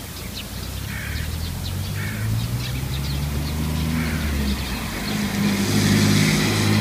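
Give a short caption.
A low engine running faintly.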